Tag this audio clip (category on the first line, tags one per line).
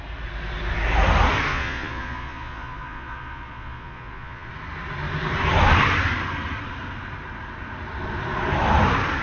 Soundscapes > Urban
cars
field-recording
passing
road
street
town
traffic
UK